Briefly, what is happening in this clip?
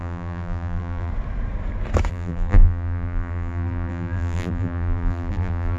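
Steady rumble of outdoor traffic and background noise, broken by a few sharp clicks and knocks.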